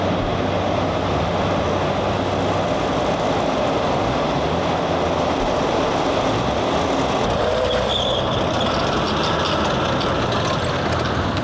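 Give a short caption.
Tracked armoured vehicle's engine running, a steady low rumble, with the sound changing abruptly a few times where the footage cuts.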